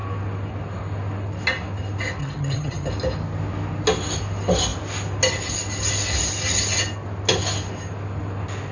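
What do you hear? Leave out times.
Steel cake scraper and palette knife clinking and tapping against a metal cake turntable and bowl while frosting is smoothed.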